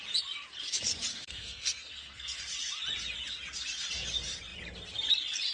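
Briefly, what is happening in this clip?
Budgerigars warbling and chattering while mating: a continuous stream of quick, high chirps and squeaks with no pauses.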